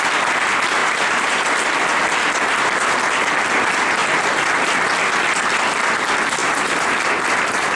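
An audience applauding steadily, a dense sustained round of clapping from a roomful of people.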